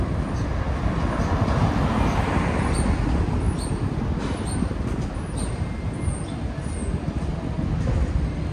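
City street traffic rumble with a passing vehicle swelling about one to two seconds in, a few faint high chirps in the middle, and a short thump near the end.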